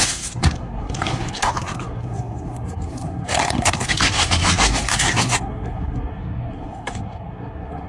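Aluminium foil crinkling as it is pulled off a takeaway food tray, then a thin plastic container lid crackling as it is pried open from about three and a half seconds in.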